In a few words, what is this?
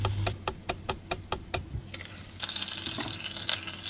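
frying pan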